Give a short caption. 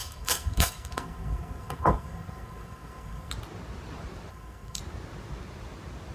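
Loading a muzzle-loading underhammer percussion pistol: sharp metal knocks of the ramrod in the barrel.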